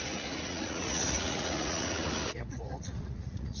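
Airport apron noise: a steady jet-engine hiss with a thin high whine. About two and a half seconds in, it cuts off abruptly and gives way to the low rumble of a car cabin on the move.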